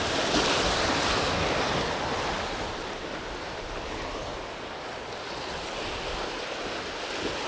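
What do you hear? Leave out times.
Sea waves washing against a rocky shore.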